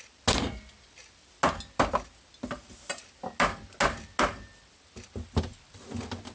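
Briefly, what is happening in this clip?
Wooden soap loaf mould with a silicone liner knocked down on a wooden work table in a run of about ten dull thunks, the first the loudest, to settle the freshly poured first layer of thick soap batter.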